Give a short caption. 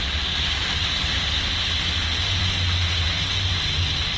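Car at speed on a race track, heard from a camera on its hood: a steady, unbroken rush of engine, tyre and wind noise with a strong low rumble.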